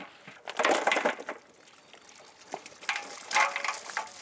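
Boiled mutton pieces and their stock being tipped out of the cooking pot to separate the meat from the stock: two bouts of clattering and splashing, one about a second in and a longer one past the middle.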